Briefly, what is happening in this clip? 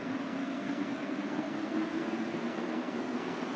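A Montreal metro Azur (MPM-10) rubber-tyred train pulls out of the station past the platform.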